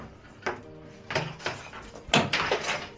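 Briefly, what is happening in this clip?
Electrical cable sliding and scraping through plastic conduit as it is pulled and handled, in irregular rustling bursts.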